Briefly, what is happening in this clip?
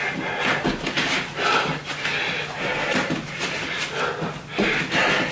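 A man breathing hard in quick, noisy breaths under exertion, with short taps and soft thuds as his hands and forearms are set down on a foam exercise mat during a plank walk.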